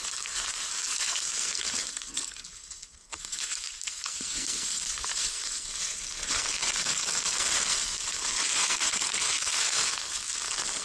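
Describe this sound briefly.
Dry fallen leaves and grass rustling and crackling as gloved hands push through the leaf litter.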